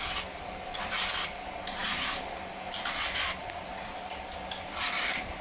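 Vegetable peeler scraping the skin off an apple: a string of short, faint scraping strokes, about one a second.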